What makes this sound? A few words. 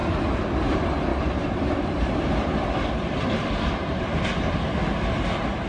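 freight train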